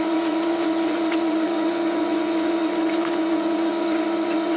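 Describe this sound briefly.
Plastic wrap faintly crinkling and rustling as it is pulled off a new inkjet printer, under a loud, steady, even hum of one pitch.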